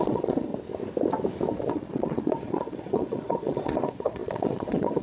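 Chunks of raw chopped pumpkin dropped by the handful into a roaster oven pan, a fast, irregular run of small knocks and clatters.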